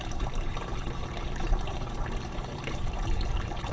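Steady running and trickling of water as a pump circulates it through a PVC-pipe hydroponic system and it drops back down to the reservoir.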